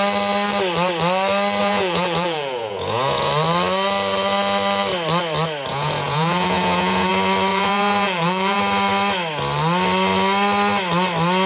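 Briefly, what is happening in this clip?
Two-stroke chainsaw running near full throttle.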